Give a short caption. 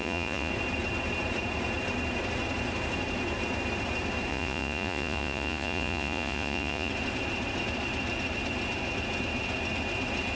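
Class 66, Class 20 and Class 37 diesel locomotives coupled together, standing with engines running.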